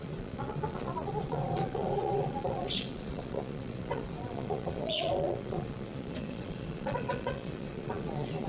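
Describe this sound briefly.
Chickens clucking in short, low runs of calls several times over a steady background hum, with a few brief high squeaks between them.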